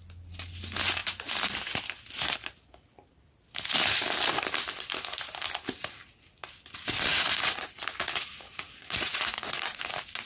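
Small clear plastic bags of diamond painting drills crinkling as they are handled and turned over by hand, in irregular bursts with a short pause about three seconds in.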